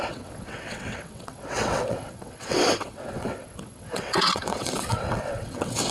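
Mountain bike ride on a dirt singletrack trail: tyres crunching over the ground and the bike rattling in uneven surges, with the rider breathing hard. A sharp knock comes about four and a half seconds in.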